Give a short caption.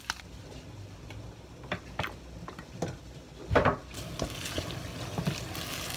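Spaghetti frying in a nonstick wok.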